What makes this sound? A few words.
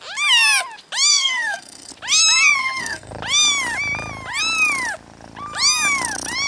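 kitten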